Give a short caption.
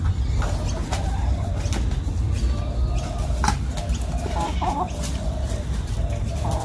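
A small flock of backyard hens clucking, short low calls repeating on and off, with scattered sharp taps among them.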